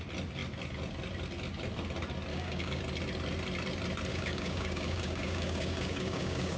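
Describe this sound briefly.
Hot rod engines and exhaust.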